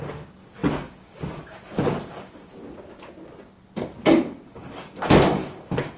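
A refrigerator door being opened and shut, with a few lighter knocks and steps; the two loudest knocks come about four and five seconds in.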